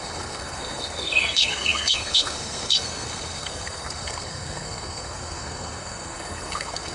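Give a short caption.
Wood ducks calling during courtship.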